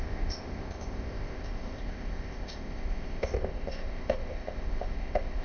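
A steady low mechanical hum, with a few light clicks of a spoon against the pan about three and a half to four and a half seconds in and a brief scraping hiss near the end, as sambar powder is spooned into a kadai of tamarind gravy.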